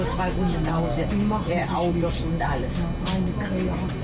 Neustadt-Nord, Köln, Deutschland - Eine Krähe hackt der anderen kein Auge aus
Two old ladys talk, complaining about neighbours who not clean the staircase properly and the former German president receiving a lifelong payment. Vontage Helge Schneider/Loriot.